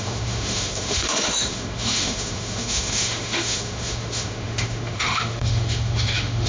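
Ceramic plates and cutlery clinking at irregular moments as dishes are handled, the loudest clatter about a second in, over a steady low hum.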